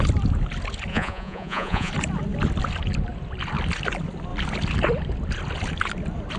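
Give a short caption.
Water splashing and lapping against a kayak's hull as it is paddled, in short, irregular splashes, over a low rumble of wind on the microphone.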